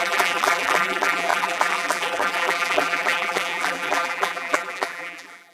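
Audience applauding, with many sharp individual claps close by, fading out about five seconds in.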